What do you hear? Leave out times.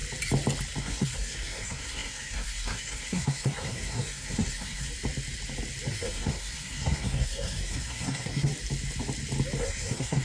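Meat sizzling steadily on a small tabletop grill, with frequent small clicks and taps of chopsticks and utensils through it.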